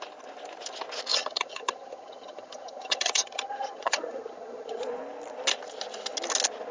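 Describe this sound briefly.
Light, irregular clicks and small scrapes of hand work on switch wiring.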